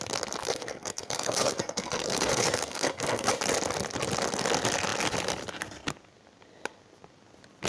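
Clear plastic packaging bag crinkling and rustling as it is opened and handled to get a foam squishy out; the crackling stops about five and a half seconds in.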